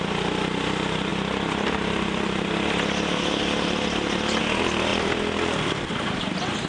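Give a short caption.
A go-kart's engine heard from on board while driving a lap, its note rising and falling as the throttle is worked through the corners.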